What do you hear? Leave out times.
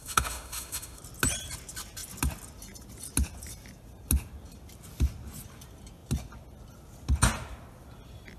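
Steady hammering.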